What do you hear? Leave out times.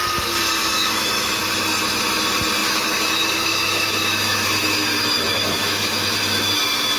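Stanley 1510-watt circular saw running under load, its blade cutting through a board along a clamped straightedge guide, with a steady motor whine over the cutting noise.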